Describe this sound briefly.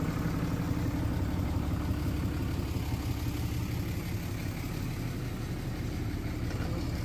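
Pickup truck engine idling steadily, running as the donor vehicle while booster cables are hooked up to jump-start a tractor.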